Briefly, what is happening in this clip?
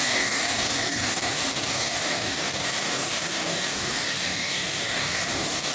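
Electric rotary car polisher running steadily while its spinning pad buffs polish into a car's painted fender. It is a steady motor whine over an even hiss.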